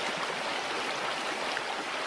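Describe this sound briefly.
Stream or brook running steadily, an even, unbroken babble of water.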